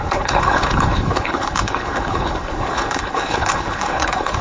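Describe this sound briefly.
Mountain bike rattling and clicking as it goes over a rocky trail.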